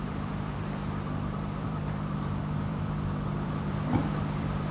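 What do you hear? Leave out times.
Steady low hum over a faint hiss: quiet room tone.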